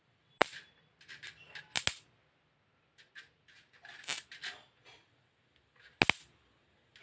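Electric mosquito racket's high-voltage mesh arcing to a metal screwdriver held against it: sharp spark snaps, the loudest about half a second in, one and a half seconds in (a double) and five and a half seconds in (a double), with fainter crackles between. The snaps show that the racket's high-voltage circuit is working after the repair.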